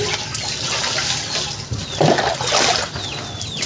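Water poured from a plastic jug onto a metal hollow-block mould, trickling and splashing, with a single sharp knock about two seconds in.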